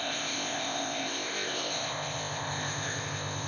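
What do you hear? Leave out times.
Two-stroke chainsaw cutting slowly through a log under load, its engine note sagging and recovering as the bar bites, with a chain that looks a bit dull.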